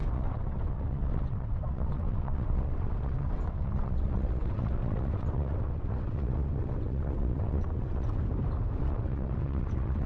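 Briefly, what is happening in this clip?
Small pickup truck driving, its steady road and engine rumble mixed with heavy wind noise on the microphone, with scattered small clicks and rattles.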